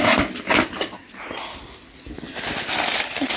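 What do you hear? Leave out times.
Clear acrylic enclosure panels being handled and set down on a plastic tray: sharp plastic clicks, taps and sliding rustles.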